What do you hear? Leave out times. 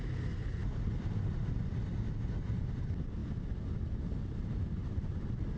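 Suzuki GSR250 parallel-twin motorcycle cruising at a steady speed, heard from a handlebar-mounted camera as a steady low rumble of engine and wind.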